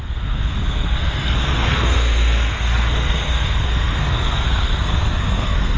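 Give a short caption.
Steady loud rushing of wind buffeting the action camera's microphone, mixed with rain and wet-road spray, as a bicycle rides through a downpour.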